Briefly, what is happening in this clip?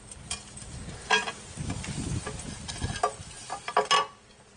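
Aluminium intake manifold cover plate being worked loose and lifted off a 2000 Acura TL 3.2's V6: a string of sharp metallic clicks and clinks as the plate shifts against the manifold.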